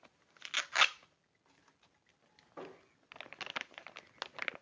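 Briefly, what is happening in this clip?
A clear plastic pouch of dried bajakah root chips being torn open and worked apart by hand.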